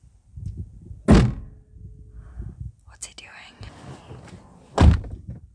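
A car hood slammed shut about a second in, then a car door shut near the end: two heavy thunks, with faint rustling and shuffling between them.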